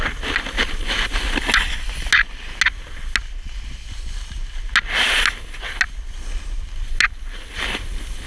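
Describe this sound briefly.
Snowboard sliding down a groomed slope: a steady low rumble with wind on the microphone, and hissing scrapes as the edge digs into the snow in turns.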